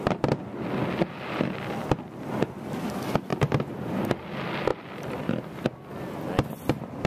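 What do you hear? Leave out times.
Aerial fireworks display: an irregular, rapid string of sharp bangs from shells launching and bursting, with crackling between the bangs.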